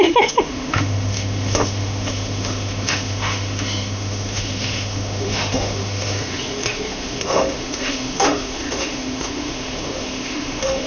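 Flat noodles with egg and beef being stir-fried in a nonstick wok, a utensil tossing and scraping through them over a faint sizzle. A quick run of loud clacks against the pan at the start, then scattered lighter clicks and scrapes.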